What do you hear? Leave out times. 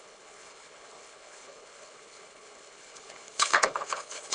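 Steady hum of thousands of honey bees clustered in wooden-and-screen shipping packages.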